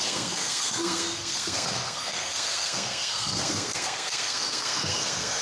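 Electric 1/10 RC buggies with 17.5-turn brushless motors whining around an indoor track, the pitch rising and falling as they speed up and brake. There are scattered low surges and one short beep about a second in.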